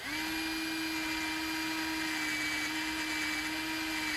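Cordless drill motor spinning up about a quarter second in, then running at a steady speed with a whine. It is turning an 8 mm threaded rod in a homemade hand lathe while a 5 mm drill bit reams a centre hole in the rod's end.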